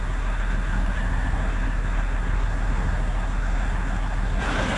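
Heavy diesel engine idling steadily with a low, even pulse. The sound changes abruptly and turns brighter about four and a half seconds in.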